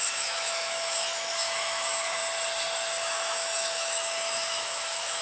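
Rechargeable motorized camera air blower running steadily: a small fan motor's even whine over a hiss of blown air, holding one pitch throughout.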